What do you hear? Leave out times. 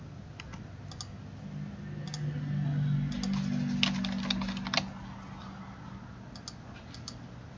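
Scattered computer keyboard clicks, a few keys at a time with gaps between.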